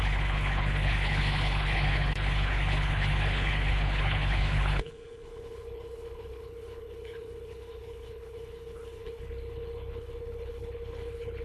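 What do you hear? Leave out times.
A narrowboat's engine chugging steadily as the boat cruises.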